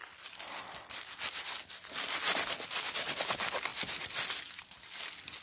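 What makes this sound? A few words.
leaf litter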